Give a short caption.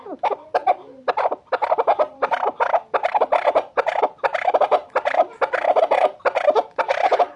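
Chukar partridge calling.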